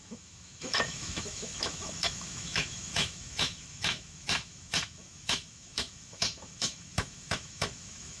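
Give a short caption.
Small hand hammer striking slats on a bamboo frame.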